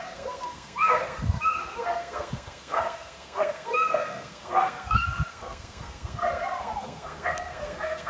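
A dog barking over and over in short, high-pitched yaps, about two a second, with a couple of low thumps in between.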